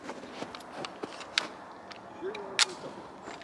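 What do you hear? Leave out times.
Pistol being loaded and readied: a few sharp clicks and light handling noise.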